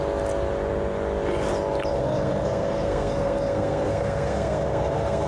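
A motor running steadily at an even pitch, with faint high chirps repeating a few times a second over it.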